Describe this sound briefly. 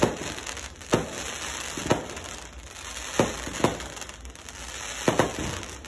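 Consumer aerial fireworks going off.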